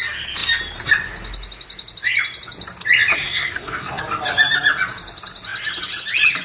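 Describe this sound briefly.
Society finch (Bengalese finch) chirping and singing: rapid trains of high, twittering notes, nearly continuous.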